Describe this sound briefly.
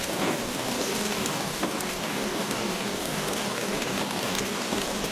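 Steady rain: a dense, even patter of drops with no break or change.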